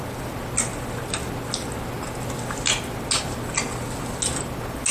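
Mouth sounds of chewing: soft, irregular clicks and lip smacks, about eight of them, spaced unevenly over a faint steady room hum.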